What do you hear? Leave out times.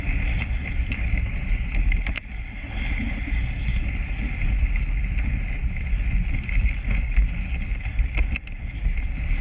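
Steady rushing noise of a dog-drawn rig running over a packed snow trail: rumble and wind on the mounted camera's microphone, a constant hiss, and many small clicks and rattles from the rig.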